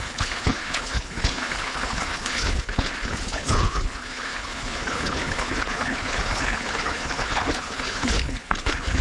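Mountain bike descending a rough, rocky trail: tyres crunching over stones and the bike clattering and knocking on the bumps, over a continuous low rumble.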